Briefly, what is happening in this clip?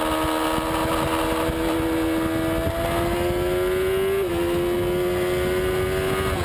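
Sport-bike engine running hard at race pace, its pitch rising and falling through the corners.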